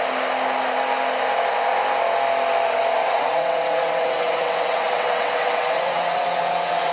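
Dodge Ram's turbo-diesel engine running flat out as the pickup drags a weight-transfer pulling sled, with a loud steady engine noise and a high whine over it that shifts pitch about three and a half seconds in and again a couple of seconds later.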